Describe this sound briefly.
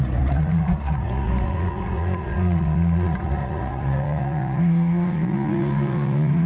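Sport motorcycle engine under hard acceleration, its pitch climbing and dropping back with each upshift.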